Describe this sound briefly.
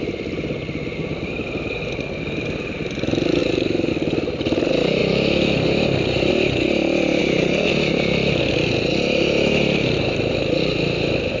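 Dirt bike engine heard from the rider's helmet camera, revving up and easing off over and over as the throttle is worked on a rough trail, with rattling from the bike.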